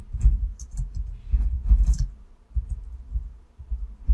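Computer keyboard typing: a run of irregular keystrokes, each a short click with a dull thump.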